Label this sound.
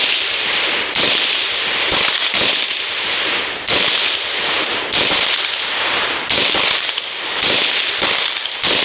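rifle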